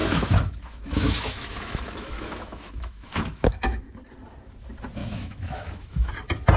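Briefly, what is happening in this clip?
Irregular knocks, clicks and rattles of objects and tools being handled.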